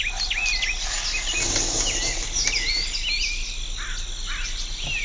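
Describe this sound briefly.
Birds chirping and insects trilling.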